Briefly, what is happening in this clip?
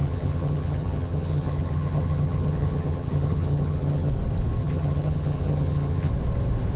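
Steady engine and road noise heard inside a vehicle's cab while cruising at highway speed, deep and even, with a faint steady whine above it.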